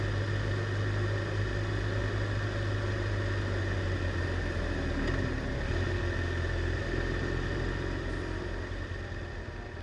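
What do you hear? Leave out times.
BMW R1200R LC's boxer twin engine riding under way.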